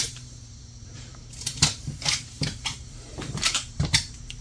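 Footsteps of white FILA sneakers on a laminate floor: a few soft, irregular taps and scuffs starting about two seconds in.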